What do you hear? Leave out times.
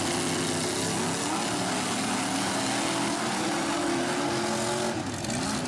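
Several demolition-derby pickup truck engines revving up and down over and over as the trucks ram each other.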